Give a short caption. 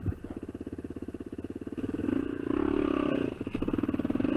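Honda XR250R dirt bike's single-cylinder four-stroke engine revving up and down in repeated throttle bursts while riding off-road.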